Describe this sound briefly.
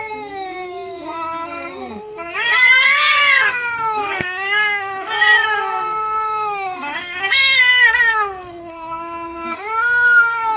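Two tabby cats in a standoff caterwauling: long, wavering yowls rising and falling in pitch, one after another and sometimes overlapping. These are the angry warning calls of cats squaring up to fight.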